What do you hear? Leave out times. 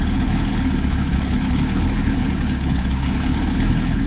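Twin-turbo Dodge Viper V10 idling steadily.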